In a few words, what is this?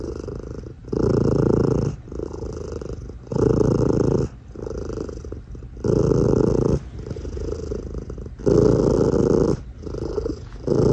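cat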